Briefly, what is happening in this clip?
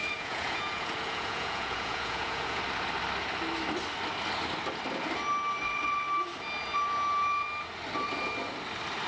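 Peterbilt McNeilus ZR automated side-loader garbage truck running.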